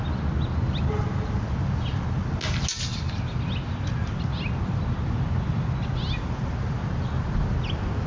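A shot from a Remington Airmaster 77 .177 pellet gun: a fainter report, then about a quarter second later the louder sharp crack of the pellet hitting a steel plate target, about three seconds in. Small birds chirp now and then.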